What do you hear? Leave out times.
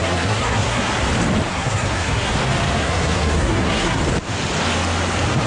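Water rushing and splashing down an inner-tube water slide, heard from the rider's seat, with a steady loud hiss of water and air on the microphone.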